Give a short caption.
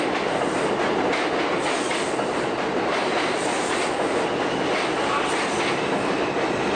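Bombardier R142 subway train running into the station alongside the platform, with steady loud rolling noise and wheels clicking over rail joints.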